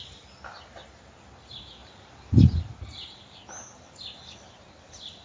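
Small birds chirping faintly and repeatedly. A little over two seconds in comes a brief low thump on the microphone, the loudest sound.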